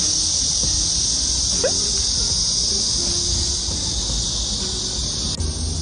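Steady chorus of summer cicadas, a continuous high-pitched buzz. A short rising squeak about one and a half seconds in.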